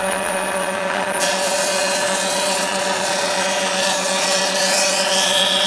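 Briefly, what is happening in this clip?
Combination jointer-planer running with a steady motor and cutterhead whine while old pallet boards are pushed across the jointer. Each pass adds a hiss of wood being cut.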